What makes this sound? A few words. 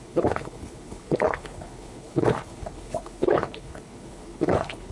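gulping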